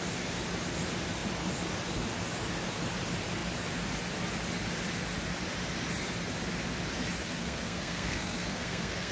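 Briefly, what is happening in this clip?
Mountain valley stream rushing steadily over rocks, an even hiss of running water.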